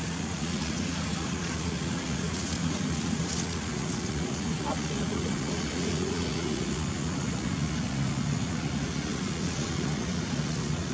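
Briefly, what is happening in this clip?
Steady outdoor background noise.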